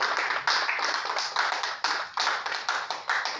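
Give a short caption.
A small group applauding by hand.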